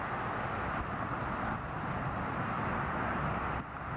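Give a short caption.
A Boeing 777-200's GE90 turbofans on final approach.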